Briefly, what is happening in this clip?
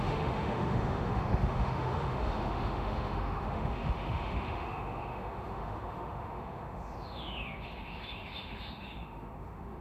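Songbirds singing in short repeated chirping phrases.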